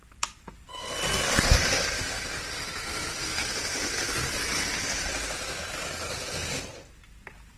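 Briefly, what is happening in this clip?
LEGO train running on plastic track.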